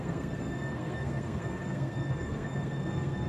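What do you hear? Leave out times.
Sound Transit Link light rail train running in an underground station: a steady rumble under a thin high whine.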